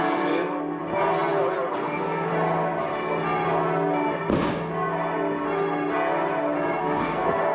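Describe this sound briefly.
Church bells ringing in the New Year, several bells pealing together without a break.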